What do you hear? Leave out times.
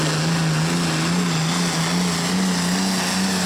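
Limited pro stock pulling tractor's turbocharged diesel engine running flat out under the load of the sled, its pitch wavering as it pulls.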